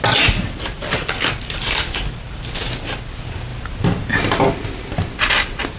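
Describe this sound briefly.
Scissors snipping the black tatting thread.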